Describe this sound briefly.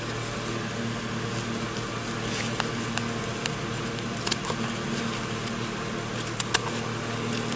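Small Fiskars detail scissors making short, irregular snips through felt as it is trimmed along a cardboard edge, over a steady background hum.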